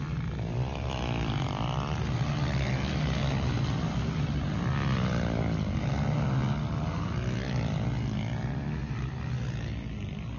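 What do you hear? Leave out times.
Several pit bikes racing past, their small motorcycle engines revving up and down, with pitch sweeps rising and falling as bikes come and go.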